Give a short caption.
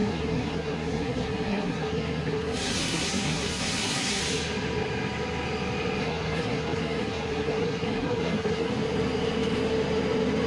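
Inside a Tokyo Metro 9000 series subway car running through a tunnel.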